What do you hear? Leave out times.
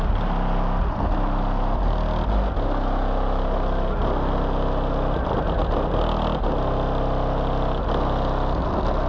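Very loud car-audio bass demo from a van's subwoofer system.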